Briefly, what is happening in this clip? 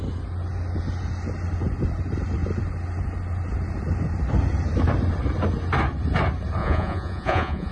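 Diesel engine of heavy earthmoving machinery running steadily under load.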